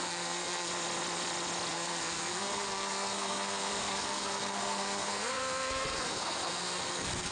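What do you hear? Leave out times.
Small two-stroke nitro RC car engine, revving up and falling back again and again, with stretches of steady running in between. A constant hiss of static from the wireless camera link runs underneath.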